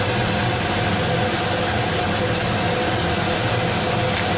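Steady mechanical hum over a constant rushing noise in a kitchen, with a few faint clicks of a ladle against a steel cooking pot.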